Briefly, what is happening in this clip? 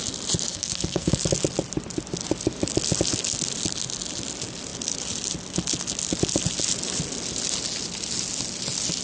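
Spiky rubber massage ball rolled and pressed over plastic bubble wrap, crinkling the plastic in repeated strokes with brief pauses between them.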